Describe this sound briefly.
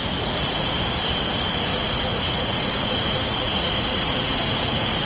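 Tropical forest insect chorus: several steady, high-pitched insect trills layered together.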